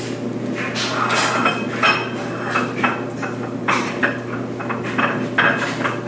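Groceries being put away: plastic packaging rustling and containers knocking and clinking in a string of short, irregular handling sounds over a steady low hum.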